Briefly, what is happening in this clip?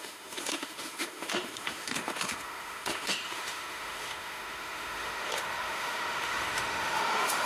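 Hard plastic toolbox on a tractor being shut.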